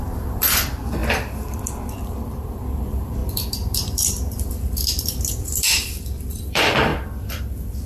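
Mosaic tile nippers snapping small tesserae: several sharp cracks, the loudest about five and a half and six and a half seconds in, with lighter clicks between.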